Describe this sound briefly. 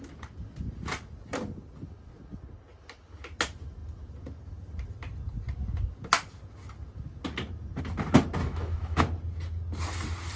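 Scattered clicks and knocks of hard plastic organizer cases and metal drawer units being handled in the back of a work van.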